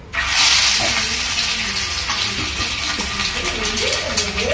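Halved hard-boiled eggs going into hot oil in a nonstick frying pan: the oil bursts into a steady sizzle about a third of a second in, with frequent sharp crackles and spits.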